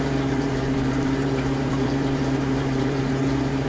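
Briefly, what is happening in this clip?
Aquarium air pump and bubbler running: a steady hum with the gurgle of bubbling water.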